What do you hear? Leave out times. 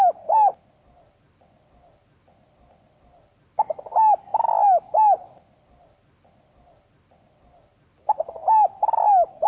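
Female spotted dove cooing.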